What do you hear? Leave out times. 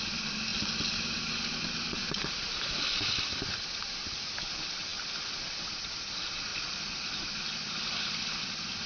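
Small waves lapping and splashing against a small boat's hull.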